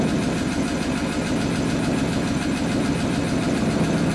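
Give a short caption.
5.5 hp Honda small engine running steadily unloaded on a feed of HHO gas and rubbing alcohol pushed in with compressed air.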